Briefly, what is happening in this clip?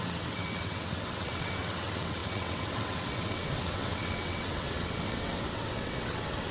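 Diesel engines of heavy earthmoving machinery, a motor grader among them, working a dirt road cut.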